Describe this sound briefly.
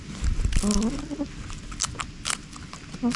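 Backyard hens clucking softly while they peck at food scraps, with many sharp clicks of beaks striking the ground.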